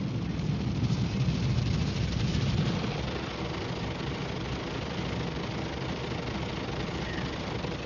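Automatic car wash heard from inside the car's cabin: a rotating red foam brush scrubbing across the windshield while water sprays the glass. It makes a steady heavy rumble with hiss, loudest from about one to three seconds in.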